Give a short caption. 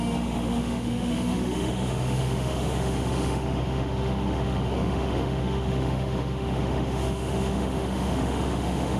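Cessna 172's piston engine and propeller droning steadily in flight, heard from inside the cabin.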